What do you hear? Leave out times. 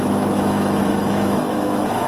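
Hobby CNC milling machine cutting a metal block: the spindle and end mill run steadily with a high whine over the cutting noise, and a lower hum comes and goes at times as the machine moves.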